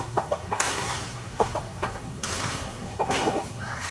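Chickens clucking in a run of short calls.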